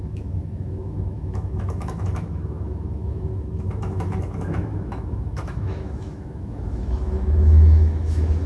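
Light clicks of a lift call button being pressed repeatedly, over a steady low hum; a low rumble swells and fades about seven and a half seconds in.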